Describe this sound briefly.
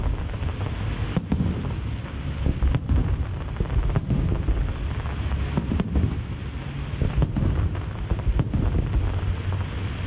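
Aerial fireworks display.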